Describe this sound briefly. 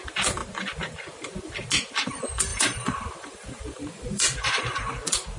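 Small magnetic balls clicking as hands pull them off and press them onto a block of magnetic balls.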